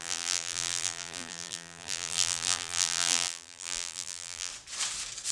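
Paper wrapping rustling and crinkling in irregular bursts as a long package is unwrapped by hand.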